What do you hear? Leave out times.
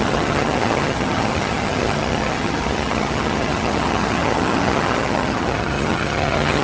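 Aston Martin One-77's 7.3-litre V12 idling steadily, with a deep low hum under a broad rush of engine and street noise.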